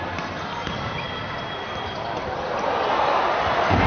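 A futsal ball striking and bouncing on a hard indoor court, a few sharp knocks over steady crowd noise in an arena; the crowd swells louder over the last second.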